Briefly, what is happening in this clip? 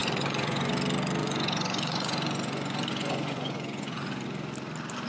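Riding lawn mower's engine running steadily and fading as the mower drives away.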